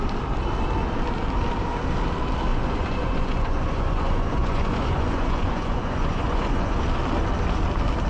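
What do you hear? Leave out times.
Wind rush and tyre hiss on wet pavement from an e-bike speeding up.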